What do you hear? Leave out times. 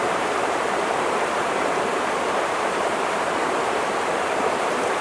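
Shallow mountain creek rushing steadily over rocks.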